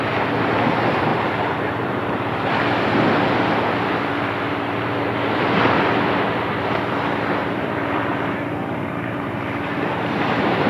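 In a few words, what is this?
ocean waves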